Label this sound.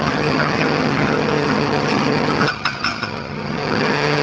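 excavator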